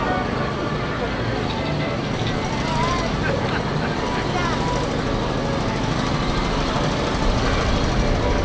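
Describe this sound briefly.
Outdoor show-field ambience: indistinct voices of people nearby over a steady low rumble of vehicles and engines, with no single sound standing out.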